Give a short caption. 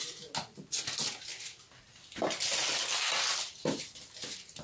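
A spoon and silicone spatula working thick custard cream: scattered clinks and taps against a metal pot and a glass baking dish, with several longer stretches of scraping as the cream is scooped and spread over the biscuits.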